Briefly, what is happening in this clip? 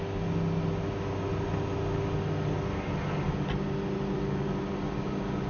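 HOMAG CENTATEQ CNC machining centre running: a steady mechanical hum with several held tones.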